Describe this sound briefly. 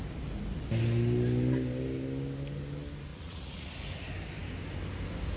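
Steady low rumble of a car's engine and tyres on a wet road, heard from inside the cabin.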